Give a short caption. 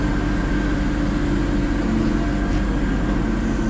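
Liebherr LTM 1350-6.1 mobile crane's diesel engine running steadily under a lift, with a high whine that slowly shifts in pitch.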